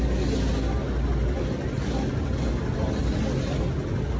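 Steady road-traffic noise with a deep rumble of passing vehicles, the deepest rumble easing off about one and a half seconds in.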